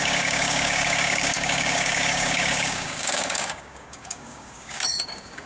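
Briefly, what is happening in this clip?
John Deere sub-compact tractor's three-cylinder diesel engine running.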